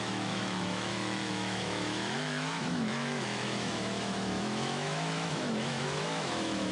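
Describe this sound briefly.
A rock buggy's engine revving up and down in repeated throttle bursts as it climbs.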